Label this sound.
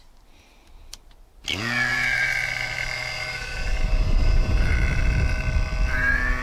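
vacuum pump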